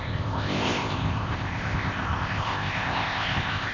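Small engine of an auto-rickshaw droning steadily as it comes up close from behind, growing louder toward the end, over general street noise.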